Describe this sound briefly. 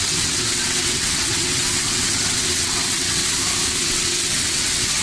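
A steady hiss, even and unchanging throughout.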